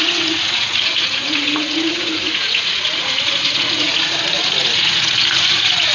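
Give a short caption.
Floured chicken pieces deep-frying in hot oil in a wok, with a steady sizzle and dense crackle.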